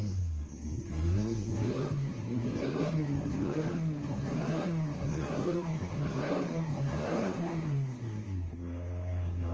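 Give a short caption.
Turbo buggy engine revved hard in quick repeated blips.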